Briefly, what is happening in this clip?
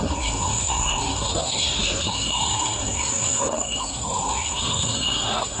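Bush ambience of several birds calling over a steady high insect drone.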